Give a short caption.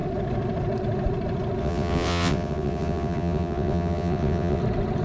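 Boat's outboard motor running steadily under way.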